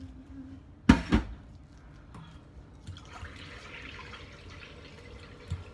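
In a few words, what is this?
fork and bowl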